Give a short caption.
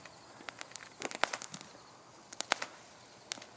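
Small consumer fireworks crackling and popping: irregular sharp snaps, some coming in quick clusters.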